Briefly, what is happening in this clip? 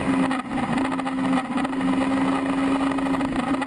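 Kawasaki ZX-10R's inline-four engine running at high revs at highway speed, its note holding steady and stepping up and down in pitch a few times, over steady wind rush.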